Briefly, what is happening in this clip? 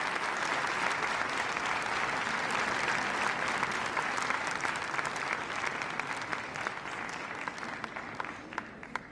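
Audience applauding.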